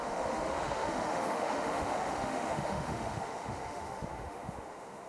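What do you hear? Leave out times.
Diesel multiple-unit passenger train passing close by on the rails.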